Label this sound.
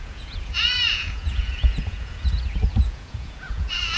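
predator call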